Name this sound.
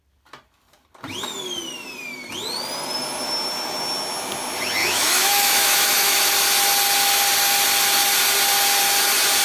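router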